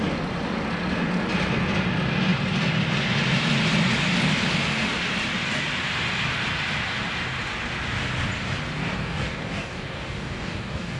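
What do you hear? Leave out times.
E&F Miler kiddie roller coaster train running on its steel track.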